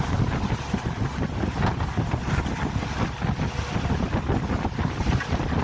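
Wind buffeting the microphone on a boat underway, over the rush of the wake and a low rumble.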